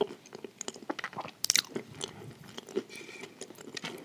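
Close-miked chewing: irregular wet mouth clicks and soft crunches as a person eats dessert, with one louder crackling burst a little under two seconds in.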